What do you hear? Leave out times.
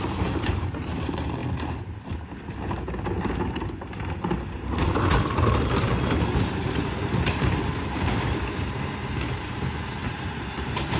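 Mack MRU garbage truck's engine running under load to drive the McNeilus rear loader's hydraulics, as a cart is tipped and the packer cycles, rising and falling, with sharp bangs and knocks of bins and trash now and then.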